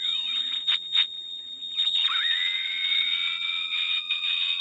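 AM pocket transistor radio's speaker squealing with heterodyne whistles as the tuning dial is turned: a loud steady high whistle, a few clicks of static about a second in, then from about two seconds in two whistles sliding apart, one rising and one falling. The radio is being tried with a test capacitor bridged across its open AVC filter capacitor.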